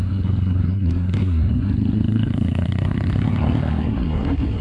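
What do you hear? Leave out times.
BMW R nineT's air/oil-cooled boxer twin running under way.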